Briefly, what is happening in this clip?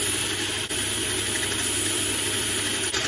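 Metal lathe running steadily, its motor and gearbox humming while the cutting tool turns a chamfer on a metal fitting held in the chuck.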